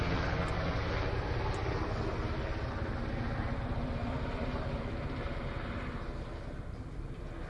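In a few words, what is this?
engine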